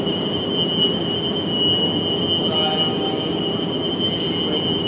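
Temple bell ringing steadily, a high ringing tone without a break, over a faint murmur of voices.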